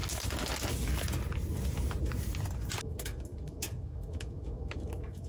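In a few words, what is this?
packaging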